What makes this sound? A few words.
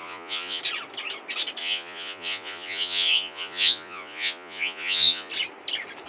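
budgerigar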